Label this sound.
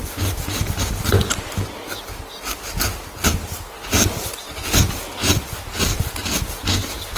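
round knife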